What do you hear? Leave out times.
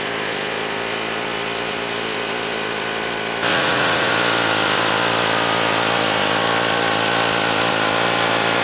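Pneumatic air hammer driving a knife blade, clamped in it like a chisel, into a vehicle's sheet-metal body panel: a steady, rapid mechanical hammering.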